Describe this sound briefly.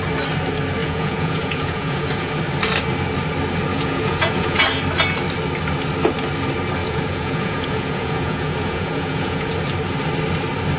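Cabbage kakiage batter frying in a copper pot of hot oil, a steady bubbling sizzle. A few clinks of chopsticks and a metal ladle against the pot and bowls.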